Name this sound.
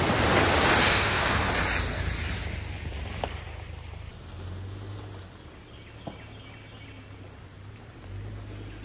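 vehicle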